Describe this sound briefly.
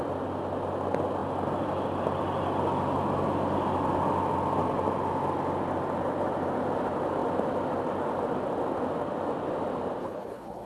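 Wind rushing over the microphone and the Can-Am Spyder's Rotax three-cylinder engine droning steadily at highway speed.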